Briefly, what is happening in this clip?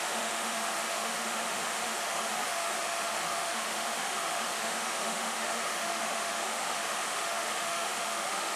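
Trenitalia E.402 electric locomotive's cooling blowers and electrical equipment running, a loud steady rush with faint steady whining tones close alongside the locomotive.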